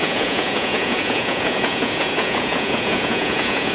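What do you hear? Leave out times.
Mixed freight train cars rolling past on the track: a steady, unbroken running and rattling of steel wheels on rail, with faint high-pitched wheel squeal.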